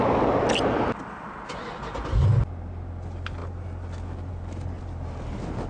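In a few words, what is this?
car engine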